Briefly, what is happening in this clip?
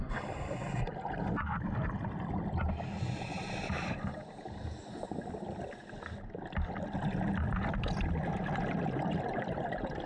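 Scuba diver breathing through a regulator underwater: a short hiss on each inhale.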